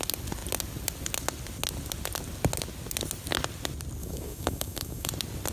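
Campfire logs crackling and popping, with irregular sharp pops several times a second.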